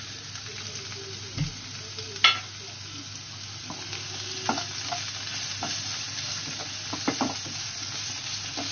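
Chopped onion sizzling in hot oil with cumin seeds in a non-stick kadai, stirred with a silicone spatula with light scraping strokes. The sizzle grows a little louder about halfway through. A single sharp knock comes about two seconds in.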